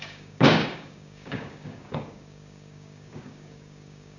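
A sharp knock just over half a second in, then a few lighter knocks, over a steady low hum.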